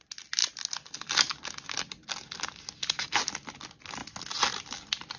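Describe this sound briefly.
A foil trading-card pack wrapper being torn open and crinkled by hand: an irregular run of sharp crackles and rips.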